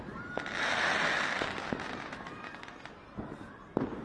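Fireworks and firecrackers going off: a hissing, crackling spell of many small pops through the first two seconds or so, fading away, then a single sharp bang about four seconds in.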